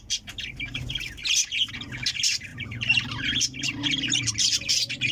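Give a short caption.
A flock of budgerigars chattering and warbling without pause: a dense stream of rapid, high chirps and squeaks from several birds at once.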